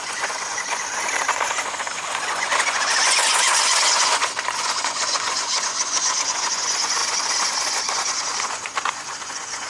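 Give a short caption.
Toy-grade RC off-road buggy driving over loose gravel.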